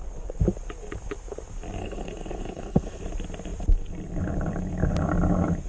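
Muffled low rumble of water heard through an underwater GoPro in its waterproof housing, with a few sharp knocks and clicks scattered through it, the loudest near the end.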